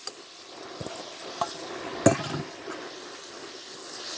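Red onions sizzling in caramelised brown sugar in a small pot as they are stirred in, with a few sharp knocks of the stirring utensil against the pot, the loudest a little over two seconds in.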